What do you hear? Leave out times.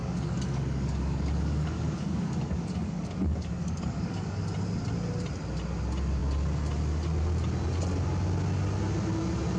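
UD Trucks Quester dump truck's diesel engine running in the cab while driving.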